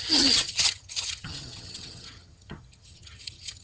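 Small plastic zip-lock bag of square diamond-painting drills crinkling and rustling as it is turned in the fingers, with irregular faint crackles that thin out after about three seconds.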